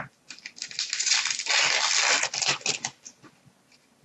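A hockey card pack's wrapper being torn open and crinkled: a rustling, tearing noise lasting about two seconds, starting about a second in, with a few small handling clicks around it.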